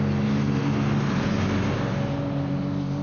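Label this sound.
lawn mower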